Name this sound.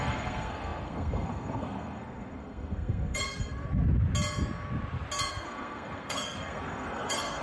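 crossing bell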